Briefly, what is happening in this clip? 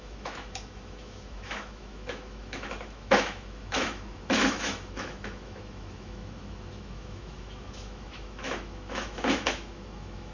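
Scattered small clicks and knocks from hands handling multimeter test probes and wiring on a workbench, over a faint steady hum.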